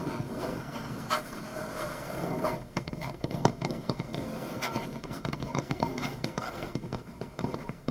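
Fingernails scratching a wooden tabletop, continuous for about the first three seconds, then quick clicking taps of nails and fingertips on the wood.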